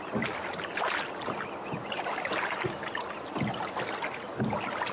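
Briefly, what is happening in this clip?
Wooden rowboat being rowed on a river.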